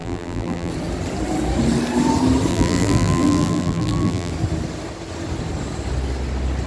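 Steady hiss of heavy rain on a wet city street. A vehicle passes on the wet road about one and a half seconds in, its engine note rising in pitch as the sound swells, then fades into a low rumble.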